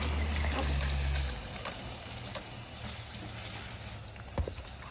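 1:10-scale RC crawler driving away: a low steady motor hum that fades out after about a second and a half, with light crackling from the tyres over the ground and two sharp clicks near the end.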